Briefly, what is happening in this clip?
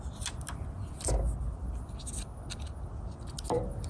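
Small clicks and taps from handling a metal-framed glass watch screen protector and a dust-absorber sticker.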